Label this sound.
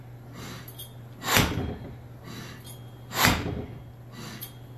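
hydraulic cylinder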